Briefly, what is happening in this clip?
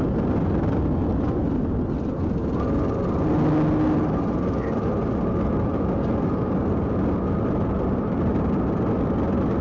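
Police patrol car at about 110 mph: steady loud roar of wind, tyres and engine.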